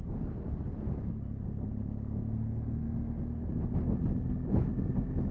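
BMW motorcycle engine running at a steady cruising speed, with low rumbling road and wind noise and a brief gust of wind on the microphone near the end.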